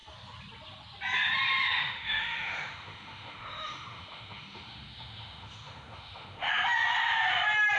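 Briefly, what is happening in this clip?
Roosters crowing.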